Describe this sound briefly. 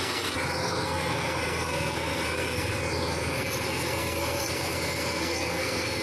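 Rice combine harvester's diesel engine running steadily at work in the paddy.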